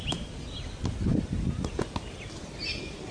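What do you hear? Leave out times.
Small birds chirping.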